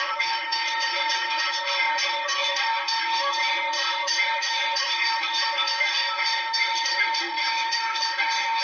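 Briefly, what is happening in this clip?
Four bronze church bells of a Maltese parish church being rung together in a festive peal, the call before a feast-day High Mass. A rapid, unbroken stream of strokes, the bells' tones ringing on over one another.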